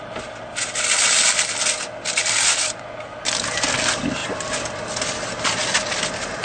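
Packaging rustling in irregular bursts of a second or less, with a few light clicks in between.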